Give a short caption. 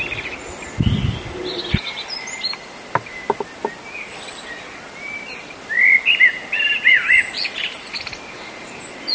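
Songbirds singing in short, twittering, warbling phrases at intervals, with a few brief low rumbles in between.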